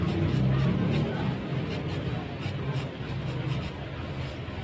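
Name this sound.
pencil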